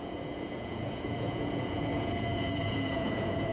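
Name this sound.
electric train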